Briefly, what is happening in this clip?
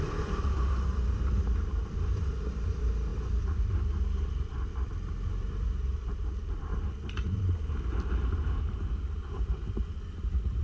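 Stels Guepard 850 ATV engine running under way over rough off-road ground, with a heavy low rumble throughout.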